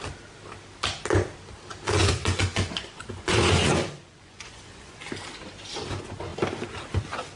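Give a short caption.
A cardboard shipping box being handled and unpacked by hand.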